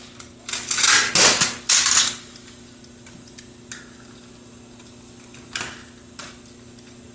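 Rapid metallic clicking and rattling of a bicycle front wheel being fitted into the fork by hand, a dense burst about half a second in, then a few single clicks.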